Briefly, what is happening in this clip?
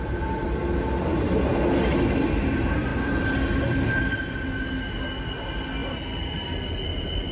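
Pacific National diesel-electric freight locomotive running past close by.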